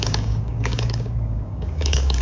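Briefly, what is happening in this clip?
Irregular small clicks and crunchy rattles from a plastic-handled adjustable length screwdriver being handled and moved about close to the microphone, over a low steady hum.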